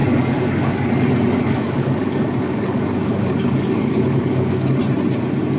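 Rice milling machine running loaded with paddy: a loud, steady mechanical drone with a low hum.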